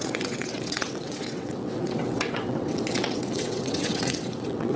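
Ground beef and pork-fat sausage meat squishing and crackling as it is pressed out of a piston stuffer's horn into a natural hog casing, with small clicks throughout and a sharp click near the end.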